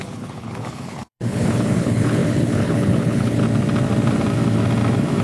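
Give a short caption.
Tuned four-stroke drag-race motorcycles revving hard and accelerating flat out in several short clips. The engine note climbs and falls again and again, and the sound breaks off abruptly between clips.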